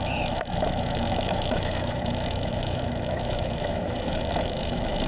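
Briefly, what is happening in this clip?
Steady wind and road noise on the microphone of a camera riding on a moving bicycle.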